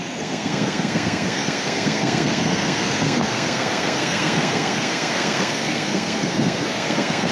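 Water pouring through a reservoir spillway and churning in whitewater below: a steady, loud rushing roar.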